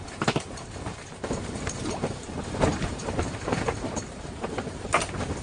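Irregular knocks, clicks and rustling from handling close to the microphone, with a sharper knock about four and a half seconds in.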